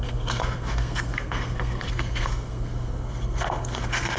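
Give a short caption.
Pages of a paperback picture book being handled and turned.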